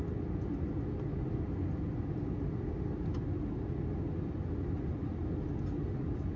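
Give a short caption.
Steady cabin noise of an Airbus A321-231 in descent: the constant low drone of its IAE V2500 engines and rushing airflow, with a faint hum in it.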